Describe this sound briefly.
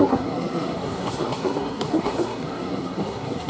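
Long JR Freight container train rolling past, the wheels of its flat wagons clattering steadily over the rail joints over a continuous rumble.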